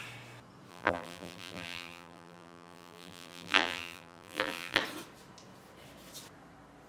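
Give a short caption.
Kitchen prep sounds: a knife cutting lemon on a wooden cutting board, heard as scattered short knocks and taps.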